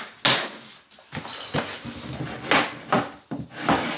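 Handheld flooring tapping block knocking against luxury vinyl planks to close their click-lock joints, a string of sharp, unevenly spaced knocks.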